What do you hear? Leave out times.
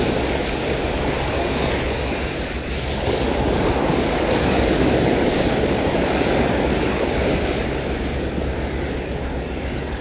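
Sea surf breaking on a sandy beach, the wash swelling and fading again several times as waves come in, over a steady low rumble of wind on the microphone.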